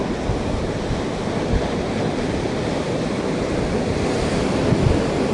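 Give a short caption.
Small ocean waves breaking and washing up over a rocky beach.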